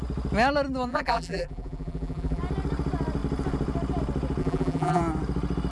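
Motorcycle engine running steadily at low speed, with people's voices talking over it about half a second in and again briefly near the end.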